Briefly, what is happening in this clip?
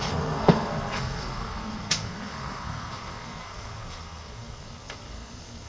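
Light clicks and taps of screws and a wooden panel being handled on a workbench.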